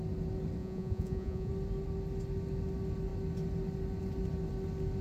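Cabin noise inside an Airbus A320 taxiing: a steady low rumble with a constant hum from the idling jet engines and cabin air.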